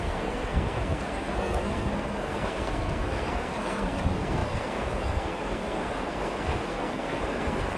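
Steady rush of a river's current running over a stony bed close by.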